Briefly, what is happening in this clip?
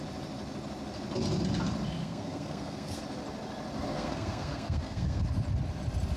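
Autocar front-loader garbage truck running as it moves up to the dumpsters.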